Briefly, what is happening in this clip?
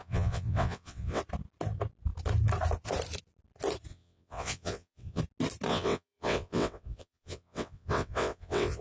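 Scissors snipping and cutting through the packing tape and cardboard of a parcel: an irregular run of short, sharp snips and scrapes.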